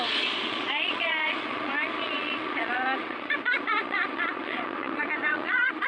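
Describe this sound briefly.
Steady vehicle engine and road noise inside a jeepney's passenger cab, with people's voices talking over it.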